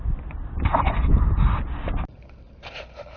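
Handling noise of a small action camera: scraping and rustling against its microphone over a low rumble. About halfway through, the sound cuts abruptly to a quieter recording with a few short rustles.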